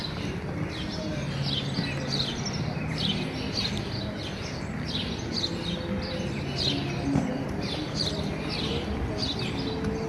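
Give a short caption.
Birds chirping and twittering continuously over faint outdoor background noise, with a low murmur of distant voices.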